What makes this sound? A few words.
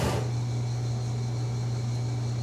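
ice shaver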